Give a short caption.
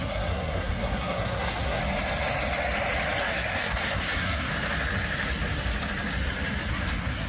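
Model Milwaukee Road Hiawatha passenger train rolling past on the layout track.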